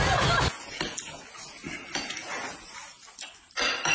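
Noodles being eaten with chopsticks: scattered small slurps, chewing and chopstick clicks, with one louder slurp near the end.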